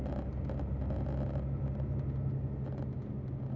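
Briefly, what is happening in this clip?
A 2003 MCI D4500 coach's Detroit Diesel Series 60 engine running while the bus is under way, a steady engine note through the Allison automatic transmission.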